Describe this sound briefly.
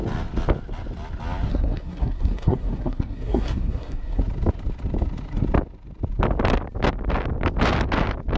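Wind buffeting the microphone in irregular gusts, over the running of trials motorcycle engines.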